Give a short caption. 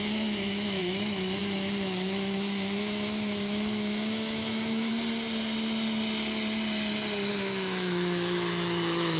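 Diesel pickup trucks pulling a sled at full throttle, one after the other. Each gives a steady, heavy engine note with a high whistle that rises in as its pull begins.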